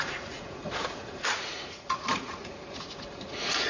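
Handling noise of a kitchen knife and small containers on a wooden cutting board: light scraping with a few sharp taps, the loudest about a second and a half and two and a quarter seconds in.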